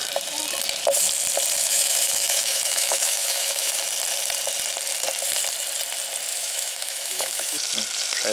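Ring sausage frying in hot fat in a pan: a steady sizzle with small pops, louder from about a second in.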